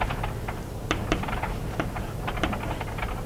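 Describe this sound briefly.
Chalk tapping and scratching on a blackboard in short, irregular strokes as someone writes, over a steady low hum.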